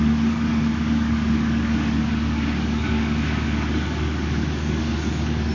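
A motor engine idling steadily in the background, a constant low hum.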